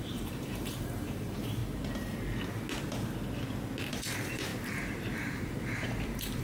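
Eating rice with fish curry by hand from a stainless steel plate: fingers mixing and squeezing the wet rice, with soft squishing and a few sharp clicks, most of them between about three and five seconds in and one more near the end.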